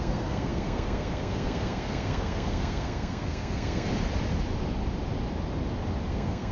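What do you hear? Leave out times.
Large ocean waves breaking in a steady, continuous wash of surf, with wind rumbling on the microphone.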